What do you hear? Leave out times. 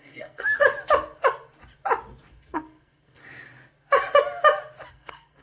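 A person laughing in repeated fits of short breathy bursts.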